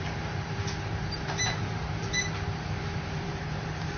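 Steady low hum of room noise, with two faint short high tinks, one about one and a half seconds in and one just past two seconds.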